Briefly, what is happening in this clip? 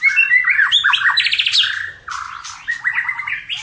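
White-rumped shama (murai batu) singing: bursts of varied whistles and chatter broken by short pauses, ending in a fast rattling trill.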